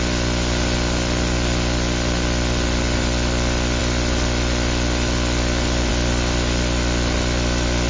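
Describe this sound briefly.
Steady electrical hum with a ladder of even overtones under a constant hiss.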